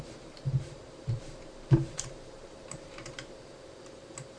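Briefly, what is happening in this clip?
Computer keyboard and mouse being used at a desk.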